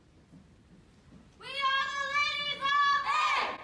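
After a pause of about a second and a half, a group of women's voices calls out together in unison in long, drawn-out tones. A louder shout comes near the end.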